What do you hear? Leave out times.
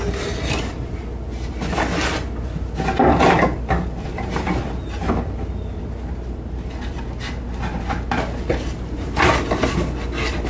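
Wooden beehive frame parts clattering and rubbing against each other and a wooden frame jig as they are handled, with scattered knocks.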